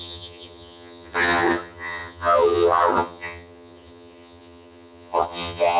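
High, wordless squeaks and breathy puffs from a small puppet character's voice, sliding up and down in pitch, as it pulls a tissue from a box; a faint falling tinkle of chimes sounds at the start.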